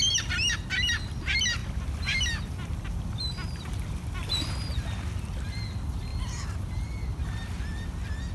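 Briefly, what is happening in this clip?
Gulls calling on and off.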